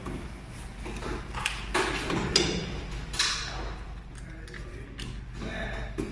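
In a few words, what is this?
drill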